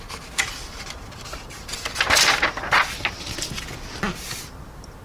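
Paper pages of a model-kit instruction booklet being turned and pressed flat by hand: a few papery rustles and swishes, the loudest about two seconds in.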